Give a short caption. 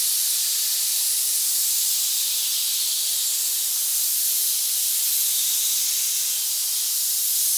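Many snakes hissing at once: a dense, steady wash of overlapping high hisses, single hisses swelling and fading within it.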